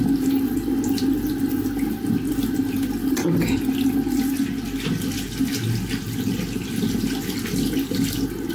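Bathroom tap running steadily, water splashing into the sink as a hair mask is rinsed out of the hair under it. A short knock about three seconds in.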